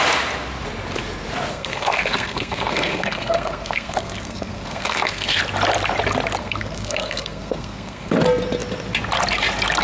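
Hands mixing cut vegetables in water in a metal pot: irregular sloshing and splashing, with a few sharper knocks of vegetable pieces against each other and the pot.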